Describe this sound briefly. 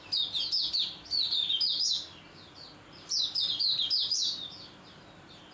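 White-eye (mata puteh) singing.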